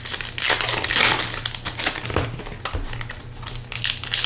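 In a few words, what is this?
card pack wrapper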